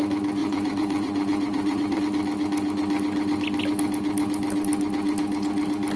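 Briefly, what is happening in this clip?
A steady motor-like hum with one constant low pitch runs throughout. Over it come brief, high peeps from ducklings, a dozen or so scattered singly and in short runs of two or three.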